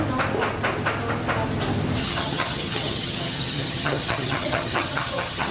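A knife chopping rapidly on a plastic cutting board, about five strokes a second, in a kitchen. A steady hiss comes in abruptly about one and a half seconds in.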